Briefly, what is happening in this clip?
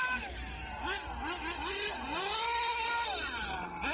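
1/8-scale GT radio-controlled cars running laps, their small engines revving up and down in rising and falling pitch as they accelerate and brake. More than one car is heard at once, their pitches crossing.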